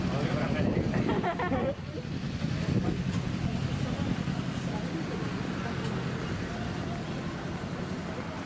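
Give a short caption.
Busy street.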